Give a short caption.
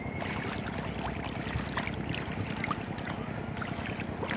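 Hands splashing and scraping in shallow muddy water, many small irregular splashes over a steady rush of wind on the microphone.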